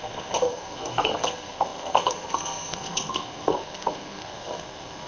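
Gulps and swallows of water drunk from a plastic water bottle, with small clicks and crinkles from the bottle, over a steady hiss.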